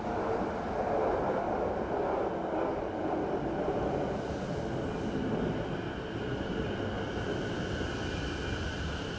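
JR East E233-1000 series electric multiple unit (Mitsubishi IGBT-VVVF) pulling into the platform. The running noise is loud at first and eases as the train slows, and steady high whining tones join about halfway through.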